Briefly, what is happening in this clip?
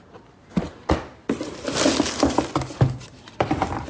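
Unboxing noises: clear plastic wrap crinkling and rustling in a cardboard box, with sharp clacks of hard plastic toy pieces being knocked and set down.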